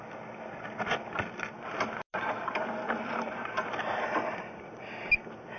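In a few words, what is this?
sewer camera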